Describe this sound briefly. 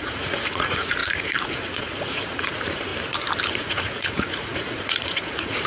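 Close-up mouth sounds of a person chewing fish curry and rice.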